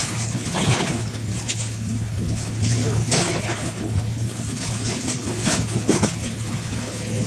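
Hydraulic excavator engine running steadily, with a string of sharp metallic clanks and crunches as its demolition shear grips and tears a scrap car body.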